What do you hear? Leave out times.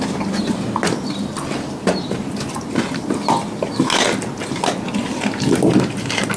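Large dog biting and chewing a whole raw white fish on a tile floor: irregular wet crunches and bites.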